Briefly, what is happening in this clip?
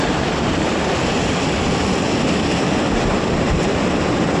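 Ocean surf washing steadily against rocks below, with some wind on the microphone.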